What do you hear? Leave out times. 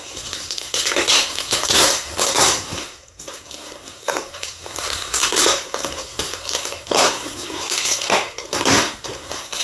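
Heavily taped packaging being pulled and torn open by hand: irregular crinkling and crunching, loud one moment and quieter the next.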